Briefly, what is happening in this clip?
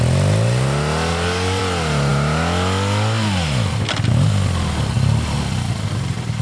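BMW R1200GS boxer twin revving up and down in repeated blips as the bike is worked through deep sand.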